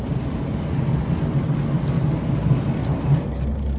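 Boat's inboard engine running with a low, rough rumble that swells for about three seconds and then settles back.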